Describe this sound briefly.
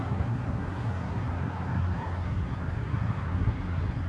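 A car driving along: steady low engine and road noise.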